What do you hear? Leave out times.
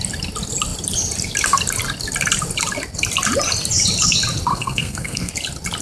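Shallow creek water trickling and dripping among stones in a low, rocky streambed, a steady patter of small drips.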